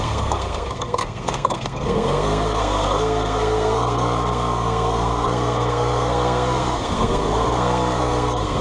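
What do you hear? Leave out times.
Polaris RZR side-by-side's engine heard from inside the cab under hard rally driving, the revs climbing and dropping again and again as the throttle comes on and off.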